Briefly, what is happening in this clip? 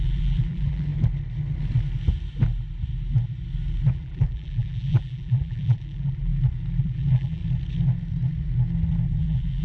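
Wind buffeting a camera microphone during a parasail flight: a loud, steady low rumble broken by many sharp gusts and knocks.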